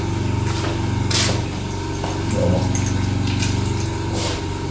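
Steady low hum of a running electricity generator, with faint splashing as a thin stream of oil is poured into a stainless steel pot, and a couple of light clicks.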